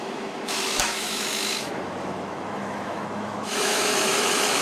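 Compartment doors of a refrigerated oyster vending machine being worked, giving two rasping, rubbing bursts with a click in the first, over a steady low hum.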